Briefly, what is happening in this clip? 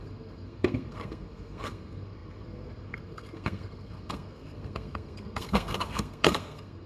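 Clicks and light metallic knocks of a red steel Snap-on socket box and its tray of chrome 1/4-inch sockets, ratchet and extension being handled and set in place.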